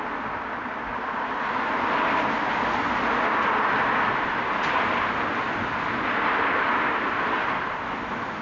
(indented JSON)
{
  "title": "Bradbury Pl, Belfast, UK - Laverys Bar Belfast",
  "date": "2020-10-21 19:12:00",
  "description": "Recording in front of Laverys Bar which is closed. Calmer space, little bit of wind, fewer movement from people and vehicles. This is five days after the new Lockdown 2 in Belfast started.",
  "latitude": "54.59",
  "longitude": "-5.93",
  "altitude": "8",
  "timezone": "Europe/London"
}